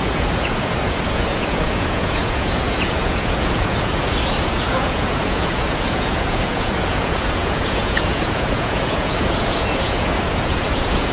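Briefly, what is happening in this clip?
Outdoor rural ambience: a steady low hiss of open air with faint, scattered bird calls.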